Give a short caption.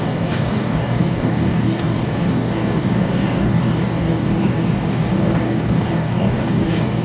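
Steady low mechanical hum of operating-room machinery or ventilation.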